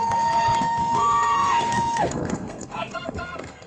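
Spectators yelling and cheering a base hit. One long, high, held yell carries through the first two seconds, a second voice joins it briefly, and shorter excited shouts follow.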